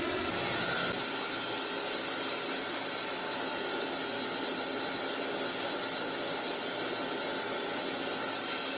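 Steady roar of the slide-tower pump equipment running at full speed: 40 hp electric motors driving centrifugal pumps, mixed with water churning in the surge pit. A deeper hum eases under one and a half seconds in.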